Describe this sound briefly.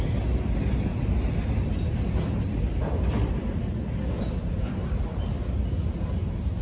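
Freight train cars rolling past: a steady low rumble of steel wheels on rail.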